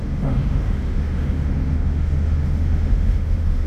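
Car engine and road noise heard from inside the cabin while driving, a steady low rumble.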